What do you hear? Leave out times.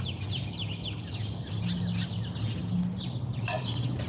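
Small birds chirping and trilling continually in the background, over a faint steady low hum, with a couple of soft clicks.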